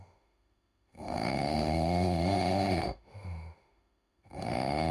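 Loud, drawn-out snoring: two long snores, each about two seconds, with a softer breath between them.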